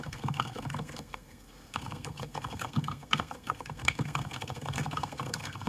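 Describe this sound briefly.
Typing on an Mstone Groove T87A tenkeyless mechanical keyboard fitted with tuned Gateron silent brown switches. Keys are pressed in a fast, steady stream of soft clicks, with a few brief pauses.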